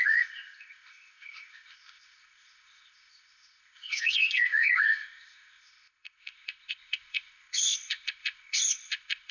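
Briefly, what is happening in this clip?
Songbirds chirping and trilling: short slurred whistled notes.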